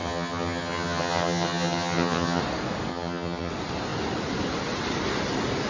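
Ocean surf washing onto the shore, a steady rush of breaking waves.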